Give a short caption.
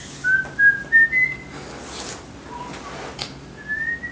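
A person whistling a tune in short phrases, several of them starting with an upward slide into the note.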